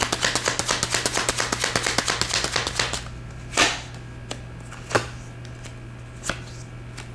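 A deck of tarot cards being hand-shuffled: rapid card-on-card clicks, about nine a second, for roughly three and a half seconds. Then one sharp card snap as a card is pulled from the deck, followed by a few faint card taps.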